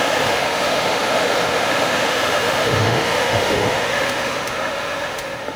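Heat gun blowing hot air at its maximum temperature setting onto deep-fried mushrooms to crisp them and drive off excess fat: a loud, steady rushing noise that dies away near the end.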